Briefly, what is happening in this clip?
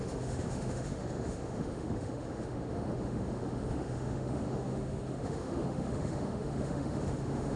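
Yamaha XJ6 Diversion's inline-four engine running steadily while cruising, under a constant rush of wind on a helmet-mounted microphone and tyre noise from the wet road.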